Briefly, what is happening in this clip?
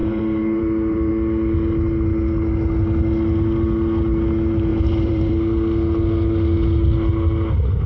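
Arctic Cat Tigershark jet ski's two-stroke engine running under way.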